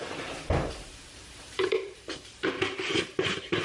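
Handling a plastic collagen-powder tub and its scoop over a ceramic mug: a soft thump about a second in, then a click, then a run of quick plastic clicks and taps near the end as the tub's lid goes back on.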